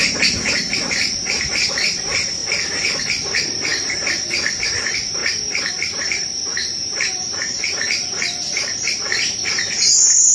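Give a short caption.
Forest insects.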